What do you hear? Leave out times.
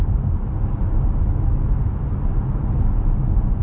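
Cabin noise of a 2020 Honda Pilot with a 3.5-litre V6 cruising at about 60 km/h. It is a steady, deep rumble of road and tyre noise, with a few brief louder swells along the way.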